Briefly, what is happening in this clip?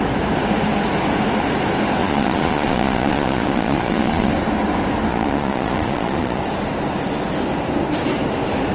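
Stockholm Metro C6 train heard from inside the passenger car, pulling away and gathering speed.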